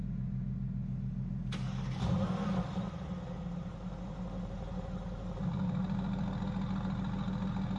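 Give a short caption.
A Mercedes-AMG GT's twin-turbo V8 idling steadily, with several short throttle blips that raise the revs and let them fall back.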